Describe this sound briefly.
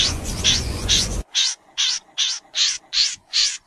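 Snipe calling.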